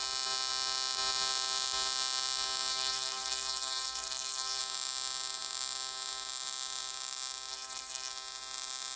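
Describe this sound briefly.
AC TIG welding arc on thin aluminum at a fixed 45 amps from a trigger switch: a steady buzz of several even tones under a bright hiss, loudest as the arc strikes.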